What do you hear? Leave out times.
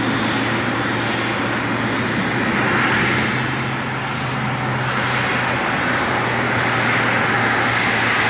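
Boeing 777 freighter's GE90 jet engines running at low taxi power as the plane moves along the runway, a steady jet rumble with a constant low hum.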